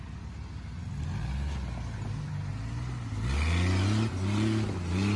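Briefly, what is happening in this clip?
Rock-crawling Jeep's engine running under load, revving up and dropping back in repeated bursts as it climbs over rocks.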